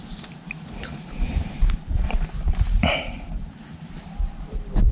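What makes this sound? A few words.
water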